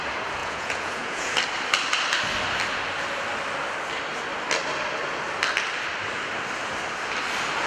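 Ice hockey play in an arena: a steady scrape of skates on the ice, with a string of sharp clacks as sticks strike the puck and each other. Players' voices call out now and then.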